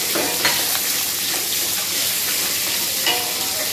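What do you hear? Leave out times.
Shallots and curry leaves sizzling in hot sesame oil in an aluminium kadai, stirred with a wooden spatula. A few sharp knocks of the spatula against the pan.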